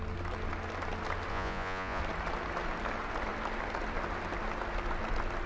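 A large crowd clapping steadily, a dense patter of many hands.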